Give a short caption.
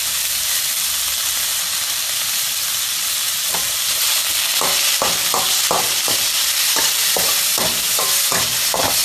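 Sliced beef dropped into hot oil in a wok, starting a loud, steady sizzle all at once. A spatula stirs and scrapes it around the wok.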